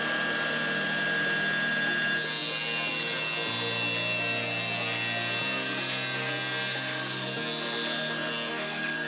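Proxxon mini table saw running with a steady motor whine; from about one and a half seconds in until near the end, its blade cuts lengthwise through a thin strip of wood, adding a rough, hissing rasp over the motor.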